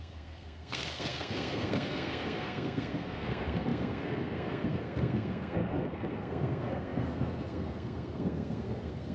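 Loud thunderclap: a sudden sharp crack about a second in, then a long rolling rumble that slowly fades.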